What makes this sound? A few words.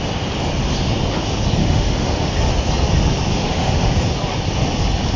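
wind noise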